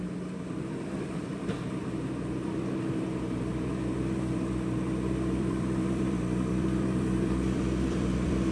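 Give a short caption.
JCB backhoe loader's diesel engine running steadily as the machine drives forward pushing soil with its front loader bucket, growing gradually louder as it comes closer.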